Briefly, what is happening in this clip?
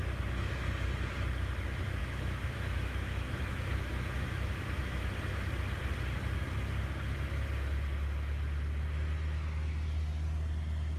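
Single-engine light aircraft's piston engine and propeller droning steadily, heard from inside the cabin.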